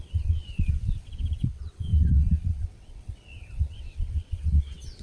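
Wild birds chirping and calling, with short gliding notes and a quick trill about one and a half seconds in, over irregular low buffeting on the microphone.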